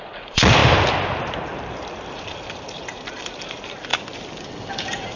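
Tannerite charge detonating and blowing apart a computer target: one loud bang about three quarters of half a second in, its echo dying away over a second or two. Faint scattered ticks follow.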